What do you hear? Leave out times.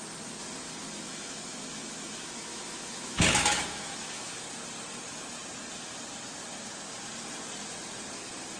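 Steady hum of running machinery.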